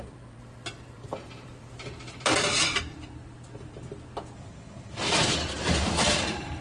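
A metal spatula clinking and scraping on a ribbed metal sheet pan as roasted squash slices are flipped, with light taps and a short scrape about two seconds in. Near the end comes a longer, louder metallic scrape ending in a clunk as the sheet pan goes back onto the oven rack.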